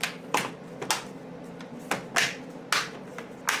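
Plastic retaining clips of an HP Stream 11 laptop's top case snapping into the bottom case as the case is pressed down by hand: about seven sharp snaps and pops, irregularly spaced.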